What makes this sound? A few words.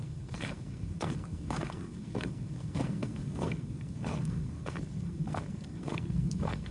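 footsteps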